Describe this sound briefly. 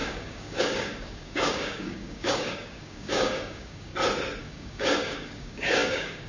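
A man's heavy, rhythmic breathing from exertion during push-ups.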